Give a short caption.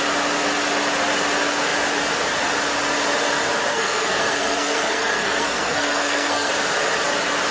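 Handheld hair dryer running steadily, a constant rush of air with a faint low hum under it, as hair is blow-dried over a round brush.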